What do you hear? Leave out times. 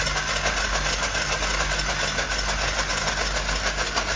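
Small DC motor and plastic gearbox of a toy monkey overdriven at 31 volts, running flat out with a loud, steady buzzing rattle as its arms spin.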